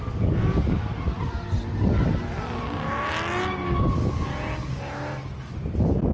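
Drift car engine revving hard with tyre squeal, its pitch climbing and then dropping back about halfway through. Irregular low thumps from something knocking on the microphone run underneath.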